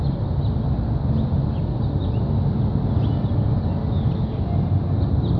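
Outdoor ambience: a steady low rumble, with faint, short chirps from small birds scattered through it.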